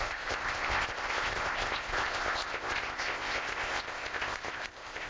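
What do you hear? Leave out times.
Large seated audience applauding steadily.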